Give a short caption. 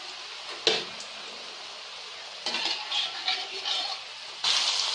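Oil sizzling and crackling around fritters of grated unripe saba banana frying in a pan.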